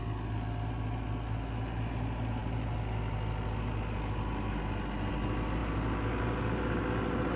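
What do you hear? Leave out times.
Tractor diesel engine running steadily as it drives a rotavator (rotary tiller) through wet, waterlogged soil, growing gradually louder as it comes up close.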